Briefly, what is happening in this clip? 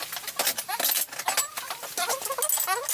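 Metal lathe running under load, its gear drive giving a steady hum with several fixed tones, as a large twist drill bores out the centre of an aluminium part.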